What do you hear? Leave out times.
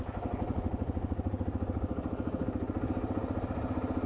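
Suzuki DR-Z400S's single-cylinder four-stroke engine running at low speed under light throttle, its note rising and easing a little as the bike is ridden slowly.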